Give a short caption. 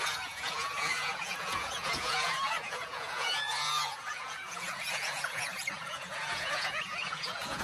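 A crowded flock of domestic geese honking continuously, many voices overlapping.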